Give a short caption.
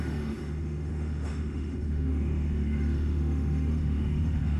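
Polaris side-by-side engine running at a steady speed.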